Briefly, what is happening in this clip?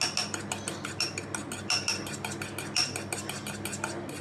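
Metal fork whisking instant coffee, sugar and water by hand in a ceramic bowl, a fast, even run of clinks and scrapes against the bowl.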